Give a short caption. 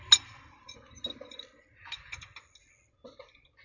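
Metal parts and hand tools clinking as they are handled at a workbench.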